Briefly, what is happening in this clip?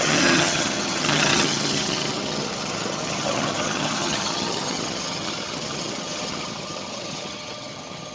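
Small high-revving racing engines passing on the track.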